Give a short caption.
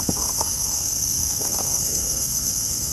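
A steady high-pitched insect chorus, with a few sharp knocks and clicks from fishing tackle being handled in a small boat.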